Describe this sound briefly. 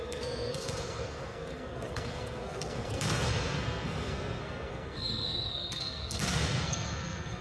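Volleyballs being struck and bouncing on a hard gym floor, a scattering of separate thuds that echo around a large hall. A few brief high-pitched squeaks come in between them.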